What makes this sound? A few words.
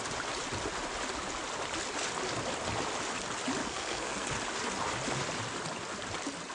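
river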